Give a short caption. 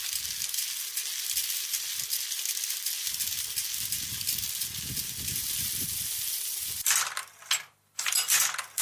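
A faint steady hiss.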